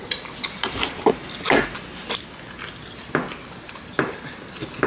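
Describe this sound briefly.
Metal cutlery clinking and scraping against a ceramic plate during a meal, about eight light knocks scattered through.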